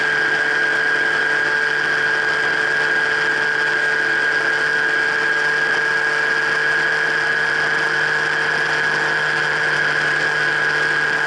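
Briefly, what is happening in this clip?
Motorcycle engine running at a steady highway cruise, heard through a camera bolted to the bike's frame. It gives a constant high whine over a lower hum and a hiss of wind and road.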